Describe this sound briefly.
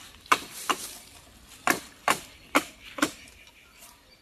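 Bamboo being chopped with a blade.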